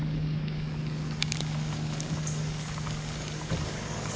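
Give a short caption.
Steady low hum of a boat motor running, over a constant wash of wind and water noise, with a few faint ticks.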